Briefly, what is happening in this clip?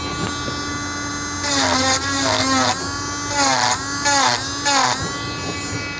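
Dremel Stylo pen-style rotary tool running with a steady high-pitched whine as a small carving cutter is dabbed into the wood again and again. Each dab adds a brief rasp and a dip in the motor's pitch as the bit bites.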